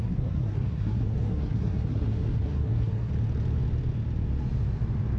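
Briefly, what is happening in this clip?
Motorcycle running at low road speed, heard from on board the bike: a steady low rumble.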